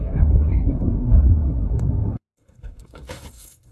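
Steady low rumble of a car cabin on the move; about two and a half seconds in it cuts off suddenly. Light clicking and jingling follow as things are handled.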